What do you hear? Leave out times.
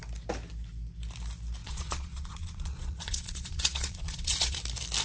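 Plastic shrink-wrap and foil trading-card packs being torn open and crinkled by hand.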